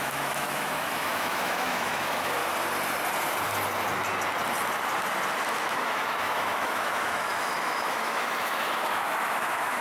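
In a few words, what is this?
car traffic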